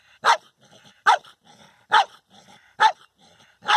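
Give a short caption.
A dog barking at its own reflection in a mirror.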